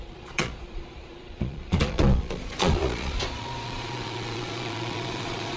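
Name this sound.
door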